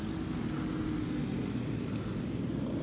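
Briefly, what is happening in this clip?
Mini bike's small single-cylinder engine running hard.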